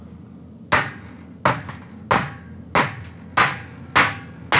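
White rubber mallet tapping a fastener cover to snap it into a sliding glass door's jamb: seven sharp knocks, about one every two-thirds of a second, starting about a second in.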